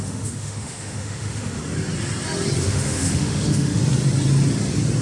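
A motor vehicle's engine running close by, its low rumble growing louder over the first few seconds, with a few light high clicks over it.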